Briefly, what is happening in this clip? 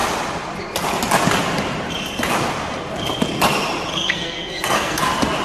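Badminton rally.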